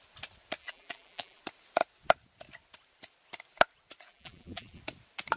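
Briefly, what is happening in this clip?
Wooden pestle pounding in a wooden mortar.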